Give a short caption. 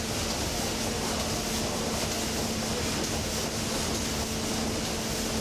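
Ship's triple-expansion reciprocating steam engine running in its engine room: steady mechanical noise with a constant low hum.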